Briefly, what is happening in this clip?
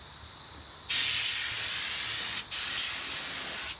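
Compressed-air paint spray gun hissing in trigger pulls.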